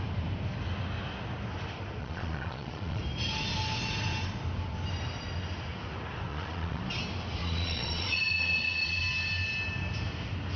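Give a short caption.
Double-stack intermodal freight train of container well cars rolling past with a steady low rumble. High-pitched wheel squeal comes and goes several times.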